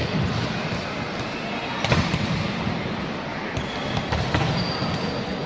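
Volleyballs being hit and bouncing on a wooden court floor in a large echoing sports hall, a few sharp smacks with the loudest about two seconds in, over a busy background din.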